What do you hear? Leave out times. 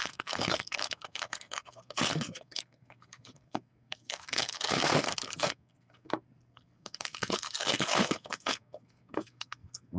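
Hockey card packs (2015-16 SP Authentic) being torn open and handled by hand.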